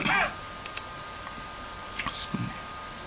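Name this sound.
throat clearing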